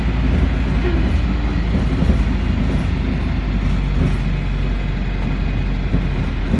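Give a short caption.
Steady low rumble of a moving road or rail vehicle heard from inside it, with a few light clicks and rattles.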